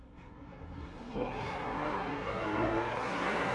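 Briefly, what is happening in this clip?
Audi RS 5 Cabriolet's V8 engine accelerating hard, its revs climbing in repeated runs with gear changes.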